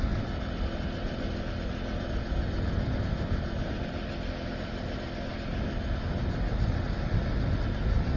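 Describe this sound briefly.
Motorcycle engine running at a steady cruise, its faint even hum under a dense low rumble of wind and road noise.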